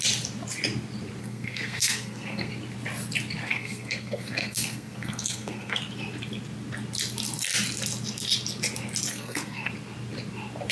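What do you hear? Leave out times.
A person chewing and biting food up close, with irregular wet smacks and crunches of mouth sounds.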